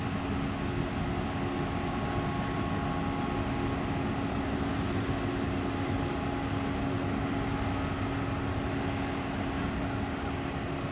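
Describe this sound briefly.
Freight train cars rolling past through a grade crossing: a steady rumble and clatter of steel wheels on rail.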